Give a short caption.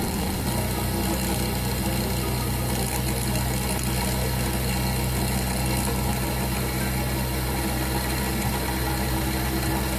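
Model Hero's engine (aeolipile) spinning fast on its pivot as steam jets from its boiler.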